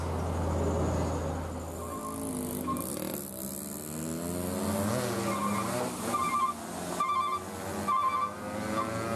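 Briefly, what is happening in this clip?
Heavy traffic on a steep mountain road: truck and van engines running and pulling uphill.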